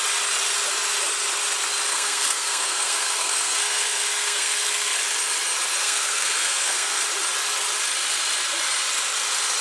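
Electric hedge trimmer running with a steady, unchanging motor whine.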